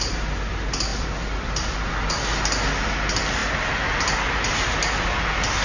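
A computer mouse clicking irregularly, roughly every half second to a second, over a faint steady hiss.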